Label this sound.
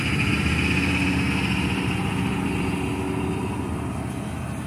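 road traffic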